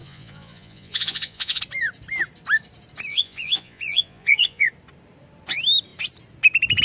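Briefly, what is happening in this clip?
Male greater green leafbird (cucak ijo) singing: a varied, continuous run of short rising whistled notes, fast trills and chattering phrases.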